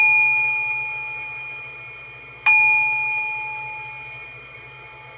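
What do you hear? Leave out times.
Brass singing bowl struck and left to ring, with a lower and a brighter higher tone that die away slowly.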